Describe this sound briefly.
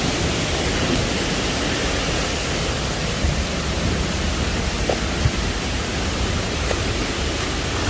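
Steady rushing of a rocky jungle stream: an even, unbroken hiss of running water.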